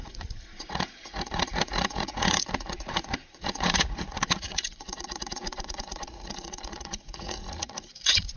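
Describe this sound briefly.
A hand tool shaving a wooden handle blank clamped in a vise. First a few sharp clicks and knocks.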